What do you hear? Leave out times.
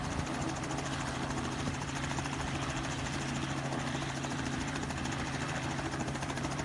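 Robinson R44 light helicopter running on the ground with its main rotor turning, a steady engine and rotor drone.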